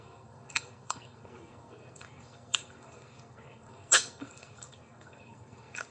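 Close-miked eating sounds: a person chewing and sucking oxtail meat off the bone by hand, with about six short wet smacks of lips and fingers, the loudest about four seconds in.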